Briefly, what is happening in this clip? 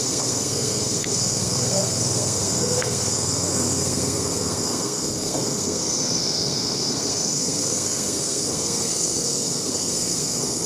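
A high, steady insect chorus that shifts a little in pitch now and then.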